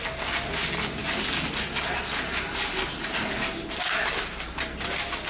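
Crumpled aluminium foil crinkling and crackling as hands squeeze and press it into shape, with a louder crackle about three and a half seconds in.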